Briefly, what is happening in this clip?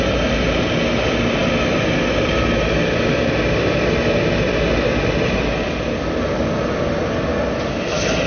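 Cut tomatoes sizzling and simmering in a steel wok while a metal ladle stirs them, over a steady rushing background noise.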